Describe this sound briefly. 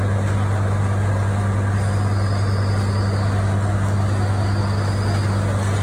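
Fire trucks' engines running steadily, a deep constant drone under a wide rushing noise.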